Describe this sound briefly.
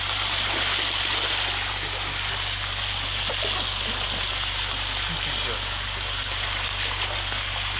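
Water running and splashing steadily into a concrete fish pond from a PVC inflow pipe, with water and catfish being tipped in from a plastic basin.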